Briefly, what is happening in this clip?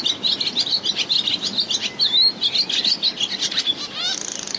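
Small songbirds chirping and twittering.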